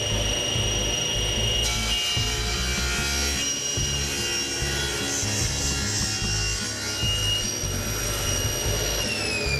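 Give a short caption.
Table saw running with a steady whine that comes up to speed at once.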